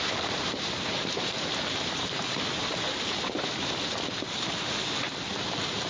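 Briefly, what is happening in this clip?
Heavy rain falling in a dense patter of drops.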